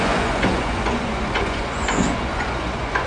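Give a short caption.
Heavy diesel earthmoving machinery running steadily, with scattered clanks and a few short hisses of air.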